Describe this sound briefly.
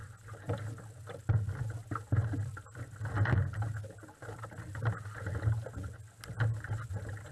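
Small waves slapping and lapping irregularly against the hull of a moored tunnel race boat, heard from a camera on the boat, with a few sharp knocks.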